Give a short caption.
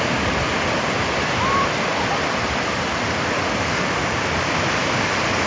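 Ocean surf on a sandy beach.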